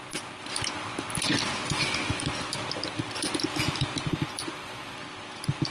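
Typing on a computer keyboard: irregular key clicks, with one sharp louder keystroke near the start and a pause of about a second near the end.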